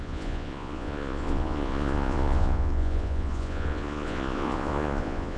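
A car passing by, its engine and tyre noise swelling to a peak about two and a half seconds in and then fading away.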